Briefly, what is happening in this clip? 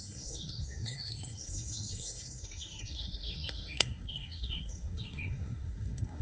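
Small birds singing, a quick run of many chirps, over a steady low rumble and a few sharp crackles from a wood fire burning hard in a stainless steel camp stove.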